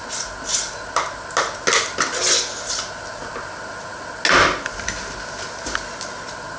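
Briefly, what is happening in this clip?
Table knife scraping soft spread out of a plastic tub and spreading it over slices of bread: an uneven run of short scrapes and light taps.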